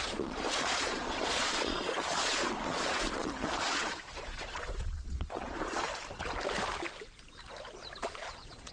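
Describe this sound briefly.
Someone wading through shallow creek water.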